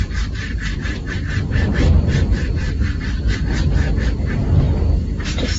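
Watercolour brush stroking across textured watercolour paper, quick repeated strokes at about four or five a second, stopping about five seconds in.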